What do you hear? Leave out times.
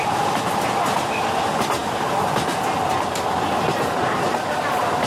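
KiHa 40 diesel railcar running, its wheels clacking over rail joints, with a steady whine that slowly falls in pitch.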